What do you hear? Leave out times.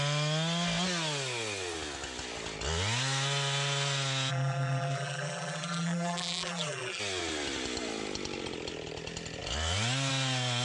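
Husqvarna two-stroke chainsaw cutting logs into rounds. It is held at full throttle through several cuts, its pitch sagging and falling when the throttle is let off between cuts and climbing back as it is opened again.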